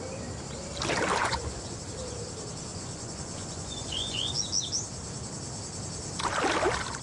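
A small bird splashing as it bathes in a shallow pool, twice, about half a second in and again near the end, over the steady high chirring of crickets. In the middle comes a short run of quick bird chirps.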